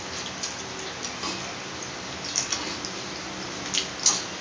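Eating sounds: scattered short wet mouth clicks and smacks from chewing grilled street-food skewers, about five in all, two of them close together near the end, over a steady faint hiss.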